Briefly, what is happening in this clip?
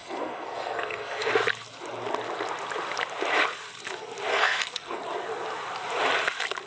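Gloved hands squeezing and stirring crumbly cement-sand mix in a plastic tub of water: wet splashing and sloshing in repeated surges, with small clicks between them as the crumbles break up into a slurry.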